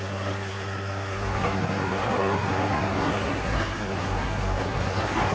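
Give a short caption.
Fire truck's engine running steadily: a low, even drone.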